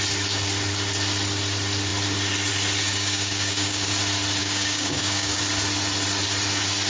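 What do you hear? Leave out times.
Braising steaks sizzling steadily as they brown in their own fat in a dry frying pan.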